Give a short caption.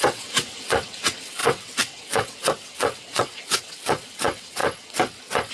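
A machete chopping a stack of banana-stem slices on a wooden block.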